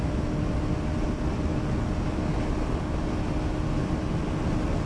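KTM Duke 200's single-cylinder engine running at a steady highway cruising speed, its note held even, under heavy wind rush on the microphone.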